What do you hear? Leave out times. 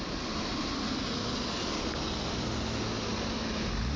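Cars passing on the road, with steady engine and tyre noise.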